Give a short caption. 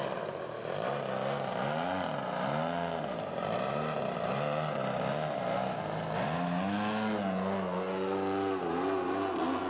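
PTE 36cc two-stroke gasoline engine on a 70-inch Slick RC aerobatic plane, with a 19x8 propeller, in flight. Its pitch rises and falls with throttle changes and passes through the maneuvers.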